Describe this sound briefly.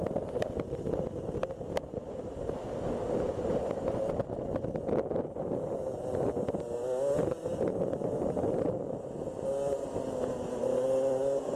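Rotax Senior Max 125 cc single-cylinder two-stroke kart engine under racing load, heard close up from on board.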